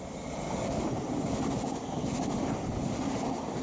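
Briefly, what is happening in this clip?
Electric multiple-unit trains passing through a station.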